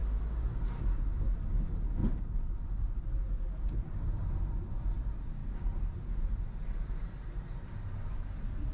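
Cabin sound of a BMW 218i Active Tourer with a 1.5-litre petrol engine driving slowly in city traffic: a steady low rumble of engine and tyres, with a single sharp knock a little over two seconds in.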